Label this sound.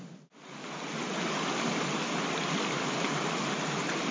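river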